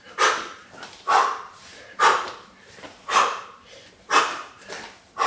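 A man's sharp, forceful exhales, about one a second, in time with his spins of a Bulgarian bag around his head.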